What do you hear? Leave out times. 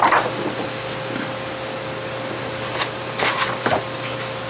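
Artbook pages being turned by hand.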